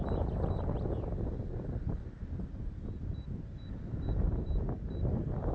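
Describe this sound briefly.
Gusty wind buffeting the camera microphone, loud and uneven.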